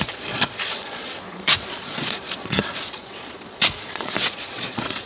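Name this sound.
digging stick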